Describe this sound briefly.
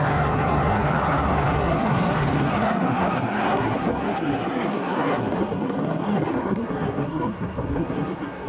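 Motorway traffic passing below: trucks and cars go by one after another, the tyre noise swelling and fading several times.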